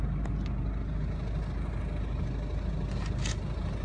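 Ford Focus 1.6 TDCi four-cylinder diesel engine idling steadily. A couple of brief knocks or rustles of handling noise come over it, the most marked about three and a half seconds in.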